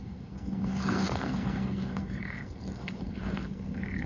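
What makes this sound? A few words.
animal call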